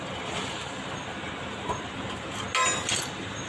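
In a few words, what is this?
hammer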